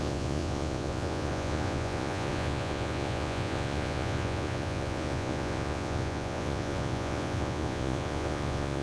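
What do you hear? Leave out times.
Steady rush of air over an ultralight plane gliding with its engine shut off and propeller stopped, heard inside the cockpit, with a low steady drone beneath it.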